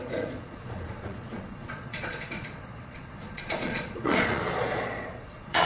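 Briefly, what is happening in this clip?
Metal chandelier chain and fixture clinking: scattered sharp metallic clicks, a few louder than the rest, as a chain link is worked onto the ceiling mount by hand.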